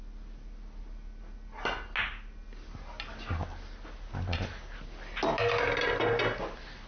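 Snooker shot: a sharp click of the cue striking the cue ball about one and a half seconds in, then duller knocks of balls on the table. Around five and a half seconds in, men laugh.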